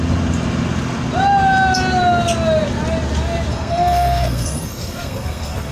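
Passenger train running, a steady low rumble heard through an open carriage window. About a second in, a loud long high-pitched call slides slowly down in pitch, followed by a shorter wavering one.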